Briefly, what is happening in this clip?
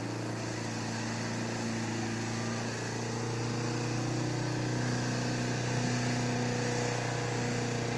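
Gas lawn mower engine running steadily on a radio-controlled mower as it drives across the lawn cutting grass.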